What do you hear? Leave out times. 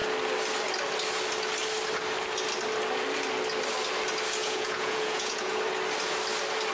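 Machinery of a spaghetti-folding production line running: a steady hum and hiss with many irregular short clicks and ticks.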